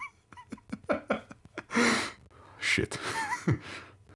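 A person breathing between lines, with a few small mouth clicks in the first second or so, a long breath about two seconds in, and a muttered curse near the end.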